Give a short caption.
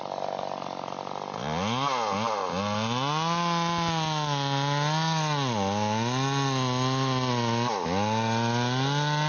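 Two-stroke Stihl chainsaw cutting into a teak trunk at its base, the engine revving up and sagging again and again under load.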